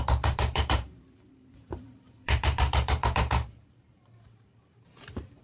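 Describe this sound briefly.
Small hammer tapping the steel laminations of a transformer core into place.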